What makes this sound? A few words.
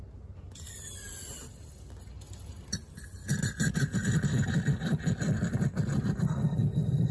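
engine cranking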